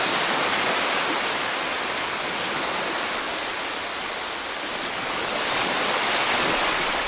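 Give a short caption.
Ocean surf.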